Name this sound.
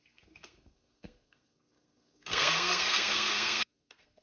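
blender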